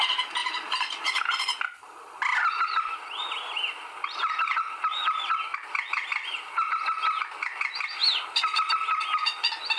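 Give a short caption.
Recorded watercock calls, the 'quẹt' call, playing from a cassette tape through a car cassette deck.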